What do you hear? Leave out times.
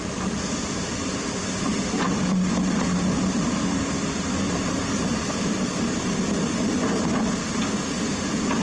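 Kobelco SK200 hydraulic excavator's diesel engine running steadily under load as the machine digs among river stones, with rushing water and a few knocks of rock.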